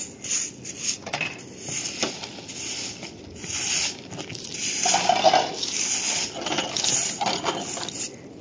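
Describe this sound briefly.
A straw broom sweeping a concrete step in a run of short brushing strokes, while dishes clink and water splashes in a plastic basin as they are washed.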